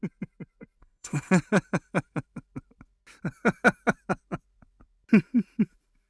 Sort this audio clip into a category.
Sound effects > Human sounds and actions